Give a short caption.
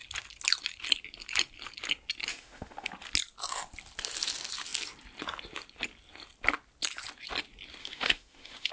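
Close-miked chewing and crunching of a savoury doughnut topped with potato, chicken and jalapeño, a steady run of crisp, irregular crackles.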